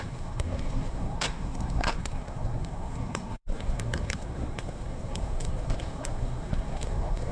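Wood campfire crackling, with sharp pops and snaps at uneven intervals over a steady low rumble. The sound drops out for an instant about three and a half seconds in.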